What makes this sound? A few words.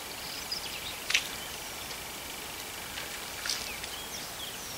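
bird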